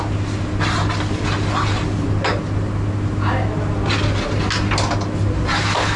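A carrom striker shot: a sharp click as the striker hits the wooden carrom men, with a smaller click about two and a half seconds in, over low voices. Near the end the onlookers break into quick clapping.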